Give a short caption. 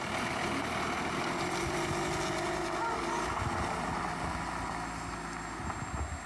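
Volkswagen Transporter T5 pickup's 2.5 TDI five-cylinder turbodiesel driving slowly, with its tyres on gravel.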